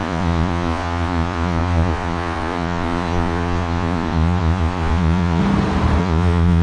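Sydney Trains Waratah electric double-deck train pulling into the platform and slowing to a stand: a low rumble, with a steady hum of its electrical equipment setting in about halfway through.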